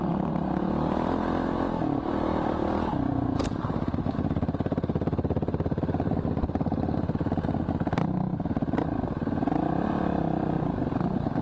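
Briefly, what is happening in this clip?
Dirt bike engine heard from the rider's own camera on the bike, its revs rising and falling continually as he rides a rough trail. A few sharp knocks and some clatter come through as the bike goes over bumps.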